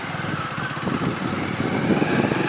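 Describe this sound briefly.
Motorcycle riding on a rough road: engine and road noise under heavy wind rush on the microphone.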